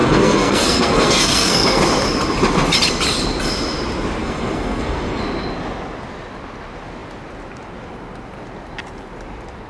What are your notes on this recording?
On the morning, somebody is cleaning the street. Metro and trains are passing by with big urban noises. At the end, walking by the street, I go inside the Paris gare du Nord station.